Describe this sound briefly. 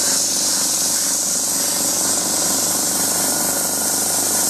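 Sandblasting: a blast gun fed from a pressure pot hissing steadily as sand and compressed air stream onto a metal tractor hood.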